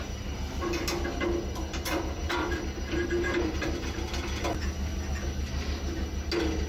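Hand screwdriver driving screws into the sheet-metal burner assembly of a butane water heater: irregular metal clicks and scrapes, with a few louder knocks, over a steady low hum.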